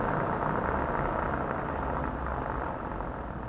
Berlin: Vermessungspunkt Maybachufer / Bürknerstraße - Klangvermessung Kreuzkölln ::: 19.04.2011 ::: 01:31